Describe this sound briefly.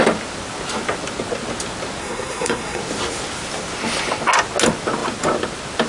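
Plastic power-supply plugs and cables clicking and knocking against the drive bays as they are pushed into the DVD drive and hard drive.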